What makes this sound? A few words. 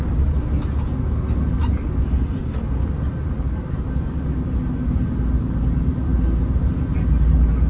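vehicle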